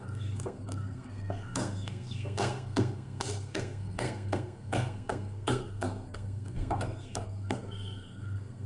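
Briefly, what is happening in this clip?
Hand mixing and beating thick maida-and-curd batter in a glass bowl.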